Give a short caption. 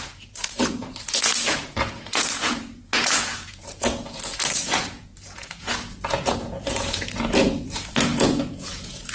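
Hands squeezing, stretching and folding a thick crunchy slime mixed with small beads. It crackles and pops in quick irregular bursts as trapped air and beads are squeezed.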